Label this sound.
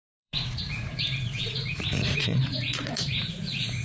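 bird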